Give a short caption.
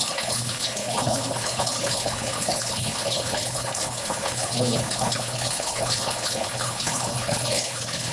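Tap water running steadily, with a few short splashes as clothes are worked by hand in the water.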